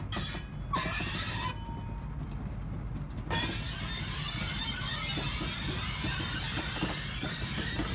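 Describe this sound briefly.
Small diesel locomotive running with a steady low engine throb as it rolls slowly along the track, with several short bursts of noise along the way.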